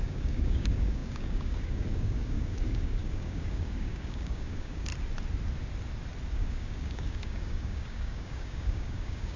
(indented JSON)
{
  "title": "Ave, Linden, Randburg, South Africa - Highveld Thunderstorm",
  "date": "2020-04-14 16:36:00",
  "description": "Garden at home. EM172 capsules on small polycarbonate disc with wind protection to a SD702 recorder. Mounted on a tripod about 1200mm above ground level.",
  "latitude": "-26.14",
  "longitude": "28.00",
  "altitude": "1624",
  "timezone": "Africa/Johannesburg"
}